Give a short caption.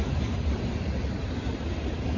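Freight train cars rolling past at close range: a steady, loud rumble of steel wheels on the rails.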